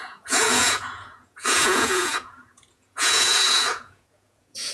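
Three long, breathy exhalations close to a microphone, each nearly a second long, followed by a short fourth puff near the end.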